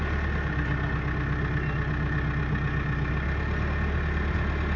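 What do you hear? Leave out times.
SZM 932B wheel loader's diesel engine running steadily as the machine drives with its loaded bucket raised.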